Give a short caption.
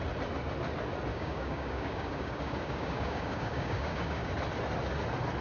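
Railway cars rolling past, their wheels running steadily over the rails as a continuous loud noise.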